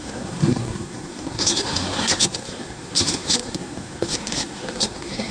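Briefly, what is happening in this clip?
A kitten's paws and claws batting and scratching at fingers: faint scratchy scuffles in several short bursts.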